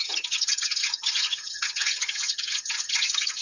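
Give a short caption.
Food frying in hot oil.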